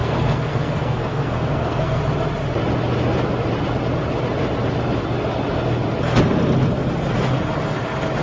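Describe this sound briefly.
Tractor diesel engines running steadily.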